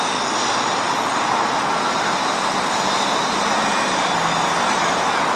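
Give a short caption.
Steady, even rushing noise of distant city traffic.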